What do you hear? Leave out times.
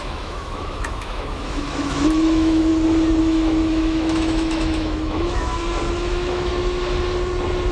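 Designed machine ambience for a steam-powered flying craft: a steady low mechanical rumble.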